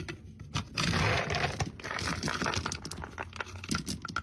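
Dry pet kibble rattling and crunching as a plastic scoop digs into a plastic food bin, with the bin's lid scraping. It comes as a noisy rustle about a second in, then many sharp clicks and rattles of pellets.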